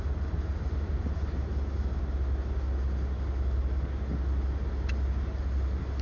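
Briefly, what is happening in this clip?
Heavy diesel engine of a harbour tug running with a steady deep drone over water and wind noise.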